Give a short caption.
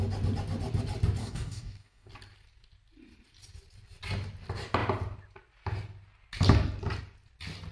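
Irregular knocks, thuds and rubbing sounds of objects being handled, with short quiet gaps between them.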